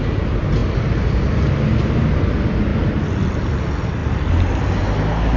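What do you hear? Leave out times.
Road traffic on a city street: a steady wash of passing vehicles.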